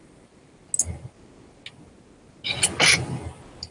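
A few short, sharp clicks at a computer, spaced apart with quiet between them; the loudest comes about three seconds in.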